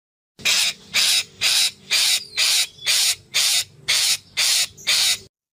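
Red-breasted parakeet (betet) giving a run of ten harsh, grating calls at about two a second. The calls start about half a second in and stop abruptly near the end.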